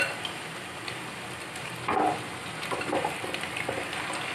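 Marinated chicken pieces frying in mustard oil with onions in a kadai, a quiet steady sizzle as they go into the hot pan. One sharp knock about two seconds in, followed by a few light ticks.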